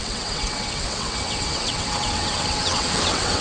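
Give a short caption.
Outdoor insect drone: a steady high-pitched buzz, with short falling chirps scattered through it and a low rumble underneath.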